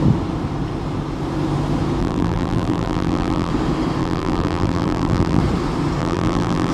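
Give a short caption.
Steady engine hum and tyre noise of a vehicle driving at cruising speed on a paved road.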